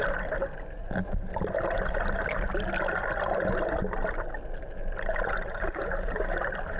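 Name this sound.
water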